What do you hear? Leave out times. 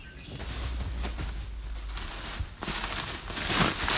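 Footsteps crunching through dry leaves and the rustle and scrape of long dead branches being carried through the undergrowth.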